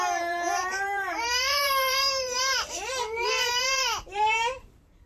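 Young infant vocalizing in long, wavering, high-pitched calls, between fussy crying and cooing, about five of them with short breaks between.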